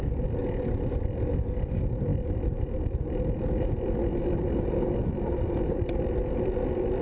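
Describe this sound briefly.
Riding noise from a bike rolling along a paved road: a steady droning hum over a low rumble.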